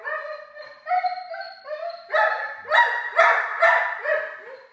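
Young black Labrador retriever barking over and over, a rapid run of about ten short, fairly high barks at roughly two a second, stopping near the end.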